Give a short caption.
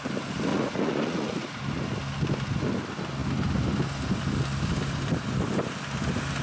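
Tracked rice combine harvester's engine running steadily as it cuts rice and comes closer, growing a little louder.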